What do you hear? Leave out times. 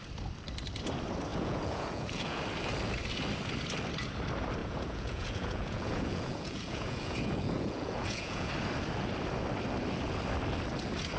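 Mountain bike descending fast on a dirt forest trail: steady wind buffeting the microphone over the rumble of tyres on dirt, with a few sharp knocks as the bike hits bumps.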